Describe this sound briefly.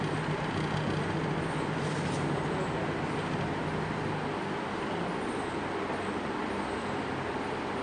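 Small DC motor of a speed-control trainer running with a steady whirring noise as its speed is turned up and down by hand.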